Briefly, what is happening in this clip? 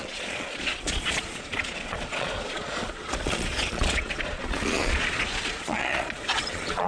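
Mountain bike descending rough singletrack: tyres rolling over dirt and roots, with frequent rattling knocks from the bike over bumps.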